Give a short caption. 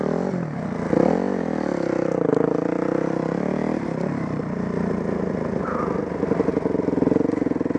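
Dirt bike engine heard from the rider's seat, its revs rising and falling again and again with the throttle on a slow trail ride.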